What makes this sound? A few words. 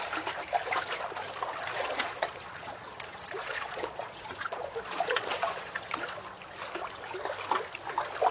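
lapping water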